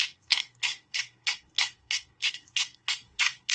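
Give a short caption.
Kitchen prep sounds at a glass bowl.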